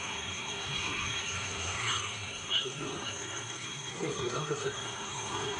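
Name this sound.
motorcycle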